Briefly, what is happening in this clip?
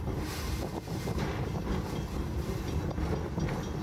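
Steam train running, heard from an open passenger coach: a steady rumble of wheels on rail.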